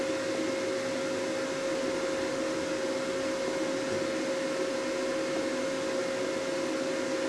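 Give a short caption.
Steady whir of a running machine fan, even throughout, with a constant mid-pitched hum over it.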